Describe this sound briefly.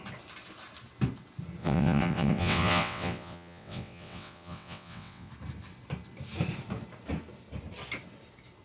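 Dried mushroom pieces being picked out of a wooden bowl by hand and dropped into an electric coffee grinder's cup.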